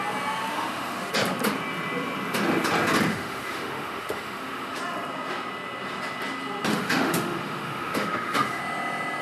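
Baumkuchen oven with its rotating spit running with a steady mechanical hum. Scrapes and knocks of a spatula against the batter tray and the turning cake come in two bunches, one in the first half and another late.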